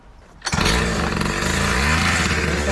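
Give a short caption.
49cc two-stroke pocket bike engine being pull-started.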